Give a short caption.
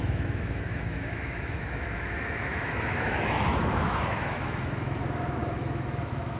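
Road traffic: a steady engine hum.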